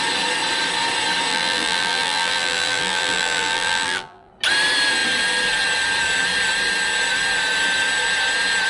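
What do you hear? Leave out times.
Cordless drill running under load, boring through 3/4-inch steel plate. The motor gives a steady whine that drops a little in pitch as each run starts cutting. It goes in three long runs.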